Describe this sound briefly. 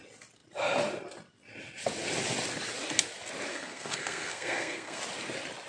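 Leaves and undergrowth rustling and snapping as someone pushes through dense forest brush.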